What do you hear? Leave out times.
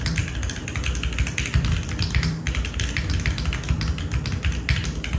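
Continuous typing on a Vertex ARC 60 keyboard: a plateless, gasket-mount aluminium-case build with lubed Drop Holy Panda X tactile switches, no foam, and cherry-profile keycaps, giving a steady stream of keystrokes.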